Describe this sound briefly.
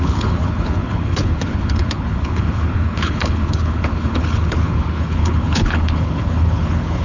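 The BMW E46 320's petrol inline-six idling steadily, a low even hum. Over it come scattered light clicks and knocks from the owner's manual and glove box being handled.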